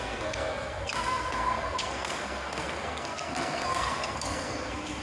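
Badminton rackets striking shuttlecocks in a large sports hall, a string of sharp clicks from this and neighbouring courts over a steady echoing hall din, with a few short squeaks or calls mixed in.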